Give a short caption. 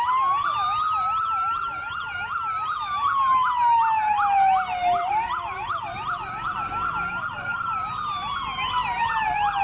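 Two emergency-vehicle sirens sounding together.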